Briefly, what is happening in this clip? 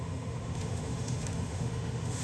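Shrimp and chive pancakes frying in oil in a pan, sizzling with scattered small crackles over a steady low hum.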